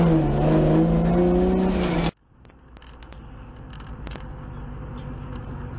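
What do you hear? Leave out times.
A car's road and engine noise heard from inside the cabin by a dashcam: a steady low rumble that grows slowly louder, with a few faint ticks. It follows an abrupt cut from a louder droning sound whose pitch wavers.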